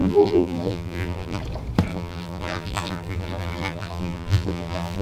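Cane Corso in labour making faint wet licking and mouth sounds, with scattered soft clicks and rustles.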